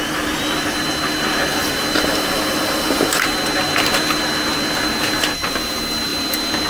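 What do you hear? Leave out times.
Brother HL-2321D laser printer starting up and printing a page.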